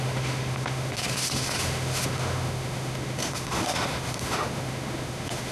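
Paper shopping bag and makeup packaging rustling and crinkling in two bursts as items are handled, with a couple of sharp clicks, over a steady low hum.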